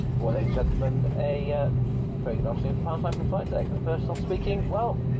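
Steady low hum of an Airbus A319's cabin with its engines at idle as the jet taxis after landing. A crew announcement comes over the cabin speakers on top of it.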